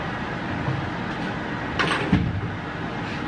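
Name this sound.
fan noise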